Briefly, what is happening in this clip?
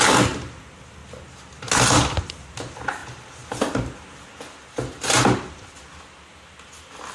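A sealed cardboard shipping box being opened by hand.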